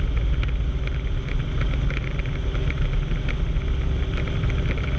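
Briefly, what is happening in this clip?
Helicopter in flight heard from inside the cabin: steady engine and rotor drone.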